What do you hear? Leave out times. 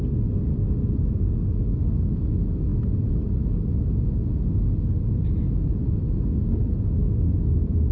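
Steady cabin roar inside an Airbus A319 airliner on descent, engine and airflow noise heard from a seat over the wing, with a faint steady hum running through it.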